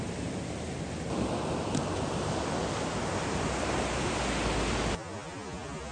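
Ocean surf breaking and washing up the beach, a steady rushing noise. It gets louder a little over a second in and drops off suddenly about five seconds in.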